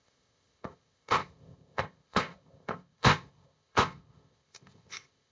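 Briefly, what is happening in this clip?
Heat gun blowing steadily.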